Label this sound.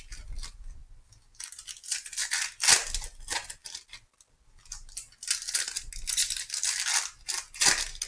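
card pack wrapper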